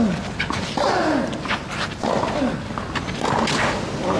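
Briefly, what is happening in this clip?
Tennis rally on a clay court.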